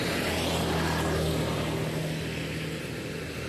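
An engine passing by, a steady low drone that swells to its loudest about a second in, then slowly fades.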